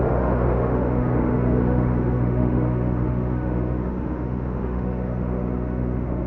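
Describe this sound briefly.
Four-bladed news helicopter flying overhead, its rotor and engine giving a steady drone.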